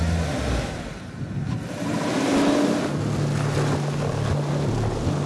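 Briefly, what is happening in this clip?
Pickup truck on Track N Go rubber track units driving through snow.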